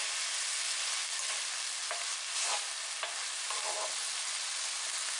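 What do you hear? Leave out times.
Chopped green chillies, onion and dried anchovies sizzling steadily in oil in a frying pan as they are stir-fried, with a few sharp clicks and scrapes from the stirring.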